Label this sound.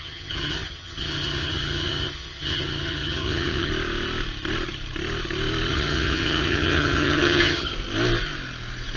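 dirt bike engine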